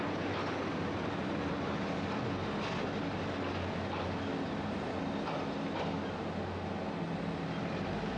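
Manx Electric Railway electric tram running on its rails: a steady motor hum and running noise, with a handful of sharp clicks from the wheels over rail joints.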